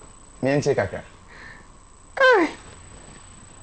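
A short spoken word, then about halfway through a loud, high cry from a voice that falls steeply in pitch within a fraction of a second.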